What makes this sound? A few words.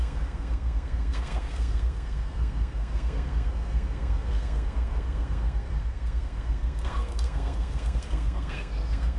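goose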